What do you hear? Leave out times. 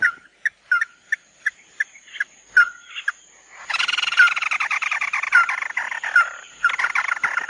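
Red-legged crake calling.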